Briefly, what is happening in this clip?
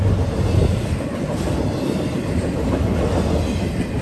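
Double-stack intermodal freight train rolling past: a steady loud rumble of steel wheels on rail, with repeated clacks as the wheels cross rail joints.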